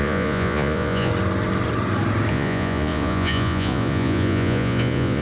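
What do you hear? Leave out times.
A small engine running steadily, its pitch stepping up and down a few times, with a few faint light clicks over it.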